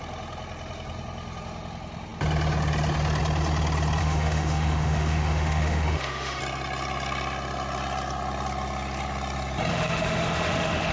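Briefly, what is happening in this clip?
Caterpillar 215 excavator's diesel engine running steadily.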